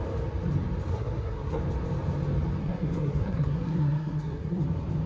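Passenger train running, heard from inside the car: a steady rumble of wheels on rails, with a low hum that comes in about a second in and fades near the end.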